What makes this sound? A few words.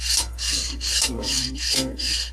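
ratchet wrench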